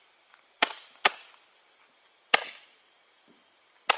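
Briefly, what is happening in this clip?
Consumer multi-shot firework cake firing one shot after another.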